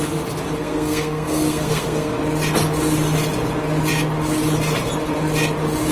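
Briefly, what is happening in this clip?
Steady machine hum with irregular metallic clicks, snips and scrapes from large scissors cutting rubber hose and hose pieces being handled on a metal workbench.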